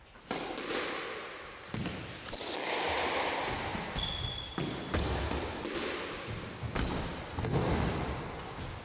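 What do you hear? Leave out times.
A squash rally.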